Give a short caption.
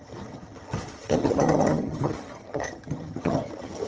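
A tape-wrapped parcel being torn open and its paper-towel packing pulled out: irregular tearing, crinkling and rustling with sharp clinks of metal tools on a wooden bench.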